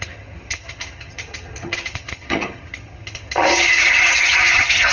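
Mustard seeds popping and crackling in hot sesame oil during tempering. About three and a half seconds in, garlic cloves are dropped into the oil and a loud steady sizzle takes over.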